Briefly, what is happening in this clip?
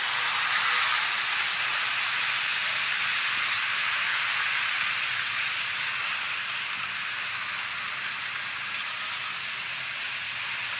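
HO scale model freight trains rolling along sectional track, the cars' wheels making a steady rushing rattle.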